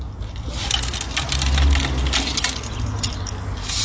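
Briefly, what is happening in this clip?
Scattered light clicks and taps as carbon fishing-pole sections and a plastic rig winder are handled.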